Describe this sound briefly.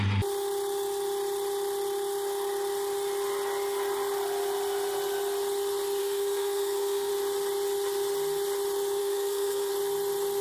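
Metal lathe drilling into a spinning Ergal aluminium bar with a 16 mm bit from the tailstock. A steady whine with hiss while the bit cuts, set between stretches of the lathe's lower running hum.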